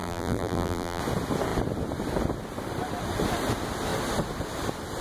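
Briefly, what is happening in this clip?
Wind buffeting the microphone over the steady rush of water along a moving boat's hull.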